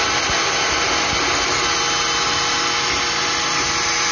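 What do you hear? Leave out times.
Anycubic i3 Mega 3D printer printing its first layer: stepper motors and cooling fans give a steady whine made of many held tones as the print head moves.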